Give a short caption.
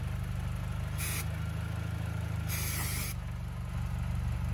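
Supercharged four-cylinder engine of a 2006 Mini Cooper S JCW idling, with three short hisses of an aerosol spray.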